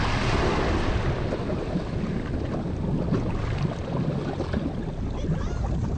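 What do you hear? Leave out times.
Water churning and sloshing around a submerged boat trailer as a pontoon boat backs off it, with wind rumbling on the microphone.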